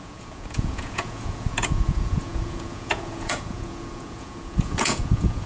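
General Electric automatic portable record player's changer mechanism cycling. The turntable starts about half a second in with a low rumble and faint hum, the changer clicks and clacks several times, and the loudest clack comes about five seconds in as a 7-inch single drops from the spindle onto the platter.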